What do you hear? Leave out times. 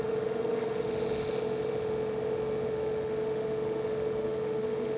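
Metal lathe running with a steady hum as its spindle turns and the tool cuts a Morse taper No. 4 on a metal bar in an automated multi-pass cycle.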